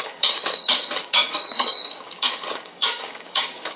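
A spoon stirring cooked penne in the stainless steel inner pot of an Instant Pot, scraping and knocking against the pot in irregular strokes about every half second as the stuck-together pasta is broken up.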